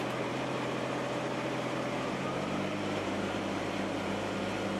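Kubota BX compact tractor's three-cylinder diesel engine running steadily, its note shifting slightly lower about three seconds in.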